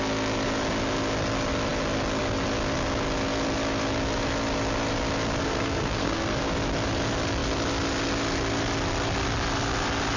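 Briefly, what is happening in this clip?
Performance-built Predator 224cc single-cylinder minibike engine idling with a fast, even putter.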